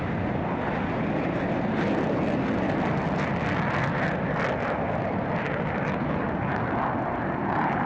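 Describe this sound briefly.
Military fighter jet taking off and climbing away, its jet engines making a loud, continuous noise.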